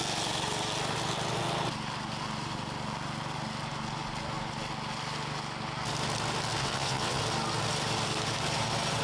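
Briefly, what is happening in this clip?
Ride-on lawn mower engine running steadily while mowing through tall overgrowth.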